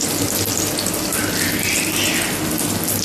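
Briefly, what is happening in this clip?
Oil sizzling and crackling steadily around a vegetable omelette frying on a flat iron tawa over a low flame.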